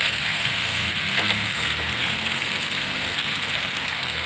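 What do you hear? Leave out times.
Salted shark pieces and sliced chillies sizzling steadily in hot oil in a wok, stirred with a metal spatula that scrapes and clinks against the pan now and then.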